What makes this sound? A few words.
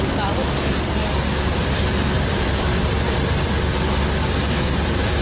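boat engine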